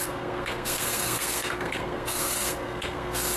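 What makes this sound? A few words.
spray paint can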